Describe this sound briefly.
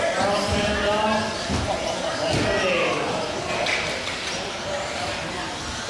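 Indistinct voices talking in a large, echoing hall.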